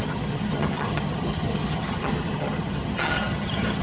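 Railroad passenger coaches and a caboose rolling slowly past with a steady low rumble, broken by three sharp metallic clanks about a second apart. The loudest clank comes about three seconds in and rings briefly.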